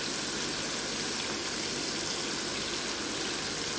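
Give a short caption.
Mutton liver masala sizzling steadily in the pan, an even hiss with no breaks.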